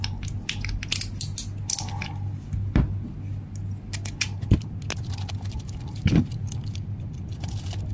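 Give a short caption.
Small screws being driven with a precision screwdriver into a metal fidget slider, its small parts handled between the fingers: irregular bursts of clicking and scraping.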